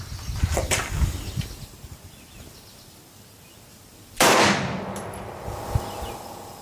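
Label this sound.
gunshot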